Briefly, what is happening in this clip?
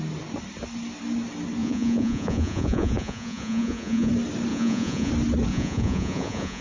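Storm wind buffeting a phone microphone, a heavy rumbling noise.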